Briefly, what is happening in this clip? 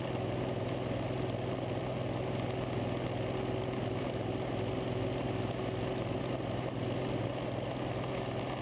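Hovercraft's engine and thrust fan running steadily while under way, one constant drone that holds its pitch.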